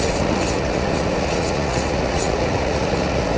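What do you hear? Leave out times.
Steady rush of river water, with faint intermittent scraping and rubbing sounds.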